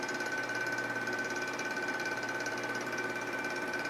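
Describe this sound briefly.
Vertical milling machine running with a steady whine as its cutter takes a light finishing cut in an aluminium Harley-Davidson knucklehead crankcase, the work turned slowly on a hand-cranked rotary table.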